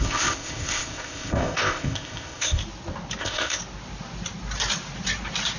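Handling noise from taking a jacket down off a door hook: scattered clicks and rustles of plastic clothes hangers and fabric, with one sharp knock about one and a half seconds in.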